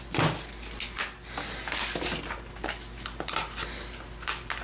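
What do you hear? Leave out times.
Release paper crinkling and rustling as it is pressed over a flattened sheet of wax and peeled off.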